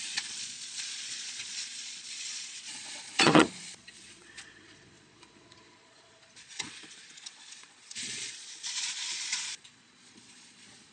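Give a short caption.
Kitchen knife cutting an avocado and a tomato on a cutting board.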